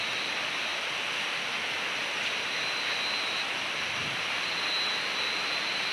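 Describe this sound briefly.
Steady rushing of river water.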